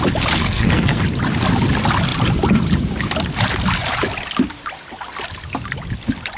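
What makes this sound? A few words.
wind and water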